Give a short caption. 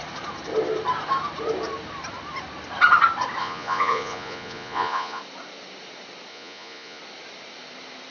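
Shepherd-type dog whining and yipping in many short, high-pitched bursts, with a few sharp clicks of a training clicker.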